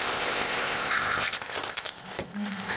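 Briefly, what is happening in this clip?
Plastic toys cracking and snapping under a slowly rolling car tyre on concrete.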